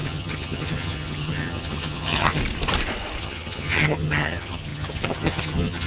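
Mountain bike riding over a rocky trail: a continuous low rumble of the tyres with frequent short knocks and clicks as the bike goes over rock and roots.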